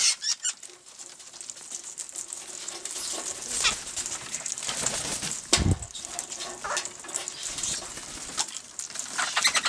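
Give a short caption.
Wild king parrots and sulphur-crested cockatoos: wings flapping as birds fly in around the feeding spot.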